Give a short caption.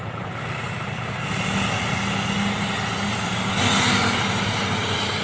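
Isuzu Deca dump truck's diesel engine idling steadily.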